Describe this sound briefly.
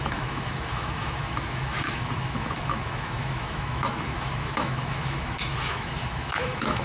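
Spatula clicking and scraping against a nonstick frying pan as a pancake is worked loose and flipped: a dozen or so sharp, irregular clacks over a steady low hum.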